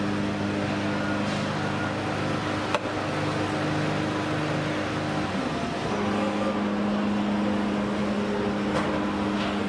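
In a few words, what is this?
factory machinery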